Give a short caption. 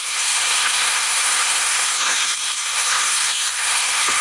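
Table saw running and cutting wooden boards, one pass after another.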